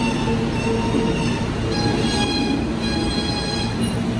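Kawasaki R160B subway car with Siemens propulsion in motion: a steady rumble of wheels on rail under high-pitched, pitched squealing tones that grow stronger about two seconds in, typical of wheels squealing through a curve.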